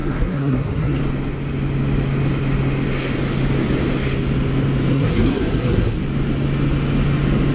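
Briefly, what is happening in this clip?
Motorcycle engine cruising steadily at about 55 mph, holding one unchanging note under wind and road noise.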